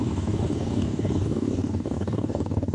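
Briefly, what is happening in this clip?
Can-Am DS 450 quad's single-cylinder four-stroke engine running steadily while riding along a dirt trail.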